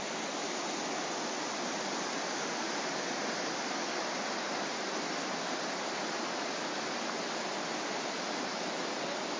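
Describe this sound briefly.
A steady rushing noise, even and unbroken.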